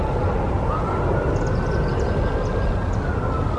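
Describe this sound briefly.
An emergency-vehicle siren in its wail.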